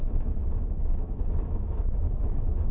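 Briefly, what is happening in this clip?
Mercedes-Benz O500RS 1836 coach cruising, heard from inside the front of the cabin: a steady low drone of diesel engine and road rumble.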